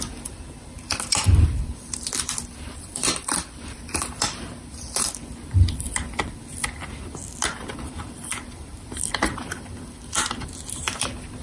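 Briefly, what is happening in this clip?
Cured resin pieces being demolded from flexible silicone molds: irregular small clicks, snaps and peeling sounds as the silicone is bent and pulled away, with a few dull thumps from pieces and molds being handled on the table.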